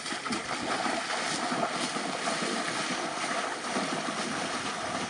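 Water splashing and sloshing as a person in waders runs through knee-deep muddy water, a steady run of uneven splashes.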